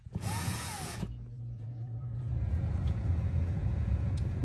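Cordless drill with a hole saw cutting through fiberglass duct board in one short run about a second long, its motor whine rising and then falling as it spins up and down. A low steady rumble follows.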